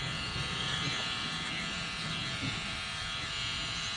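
Electric hair clippers buzzing steadily while cutting hair.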